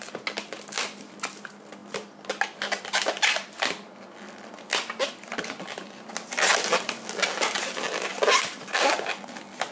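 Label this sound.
balloon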